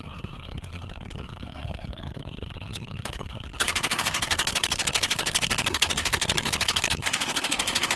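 Steady low rumble of helicopter cabin noise. About four seconds in, a door-mounted GAU-21 (FN M3M) .50 caliber machine gun opens up in one long burst of rapid, evenly spaced shots.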